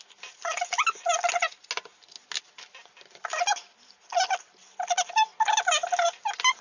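A dog whining, a run of short wavering whines in bouts of one to several.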